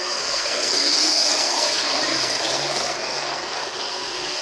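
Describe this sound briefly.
Lima OO-gauge Class 156 Super Sprinter model train running laps of a small test loop.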